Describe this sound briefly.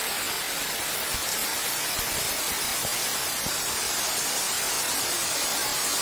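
Steady heavy rain falling on leaves and flooded ground, an even hiss.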